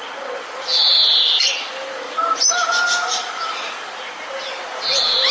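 Birds calling: two high, harsh calls each under a second long, the first about half a second in and the second near the end, with a sharp click just after the first and a few soft lower whistled notes in between.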